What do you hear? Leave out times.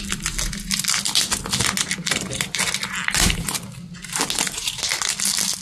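Hands crinkling and tearing open a small shiny plastic wrapper around a little toy figure, with several sharp clicks spread through.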